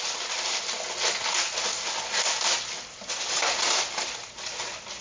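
Clear plastic packaging crinkling and rustling as a belt is pulled from its bag, with a few sharper crackles around the middle.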